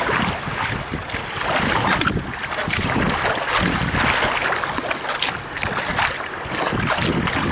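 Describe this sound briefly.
Wind buffeting a microphone on a sea kayak's foredeck, with water rushing and splashing along the hull as the kayak runs before small following waves; the noise surges up and down unevenly.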